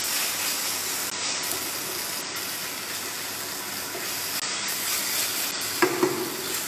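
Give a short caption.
Onions, bell peppers and tomato paste sizzling in a pan as they are stirred.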